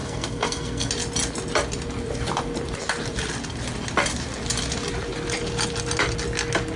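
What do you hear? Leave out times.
Puppies eating dry kibble from stainless steel bowls: irregular clinks and clicks of kibble and teeth against the metal, over a steady faint hum.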